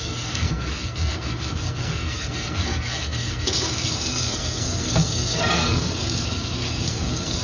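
A sponge scrubbing a soapy tray in a stainless steel sink with repeated rubbing strokes. About three and a half seconds in, a faucet sprayer turns on and water runs steadily onto the tray and sink.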